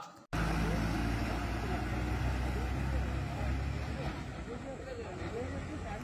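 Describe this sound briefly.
A voice speaks briefly.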